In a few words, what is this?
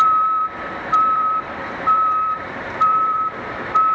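reversing alarm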